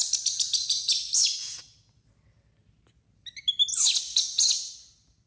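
Newborn baby monkey giving shrill, high-pitched cries in quick succession, in two bursts: one lasting about two seconds, and a second starting about three and a half seconds in.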